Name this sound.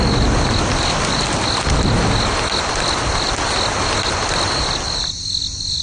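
rain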